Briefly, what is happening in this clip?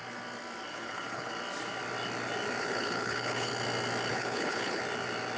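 1997 Sharp window air conditioner running with its case off: the Matsushita compressor hums steadily under the fan.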